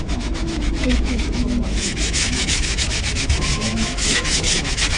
Handyman is cleaning the rust from the kiosk (jaak sova)